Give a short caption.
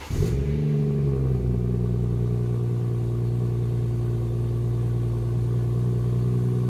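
BMW F30 340i's 3.0-litre turbocharged straight-six starting.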